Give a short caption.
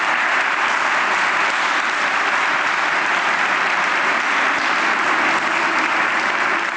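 Audience applauding.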